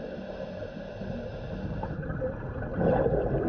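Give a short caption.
Scuba diver's breathing heard through an underwater camera: muffled rumbling and gurgling.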